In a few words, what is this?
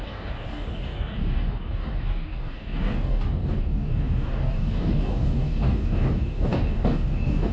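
subway train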